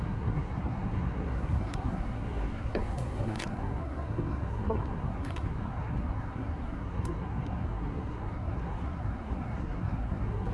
De Berlagebrug, Amsterdam, Nederland - Na de brug.../ After the bridge...
(description in English below)
Er is veel verkeer op de Amsterdamse Berlagebrug. Nadat we via de brug het water waren overgestoken, gingen we via een trap richting de steiger aan het water, hier zit een roeivereniging. Het geluid verandert snel van zeer luidruchtig naar rustig waarbij voornamelijk het geluid van het water en de wind te horen zijn. In de verte is het verkeer van de brug nog wel hoorbaar.
There's a lot of traffic on the Berlage bridge in Amsterdam. After we passed the bridge we went downstairs towards the wharf, there's a rowing club. The sound changes quickly from an uproar to a stillness environment with only the sound of the water and the wind. You can hear the traffic from a distance.
Amsterdam, The Netherlands, 20 September, 16:00